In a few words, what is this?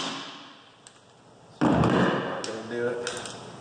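power drill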